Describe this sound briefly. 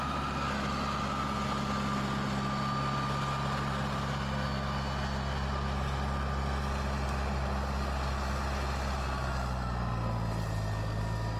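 C9700H compact tractor's engine running steadily while its front-mounted rotary snowblower throws snow, with a higher whine over the engine note.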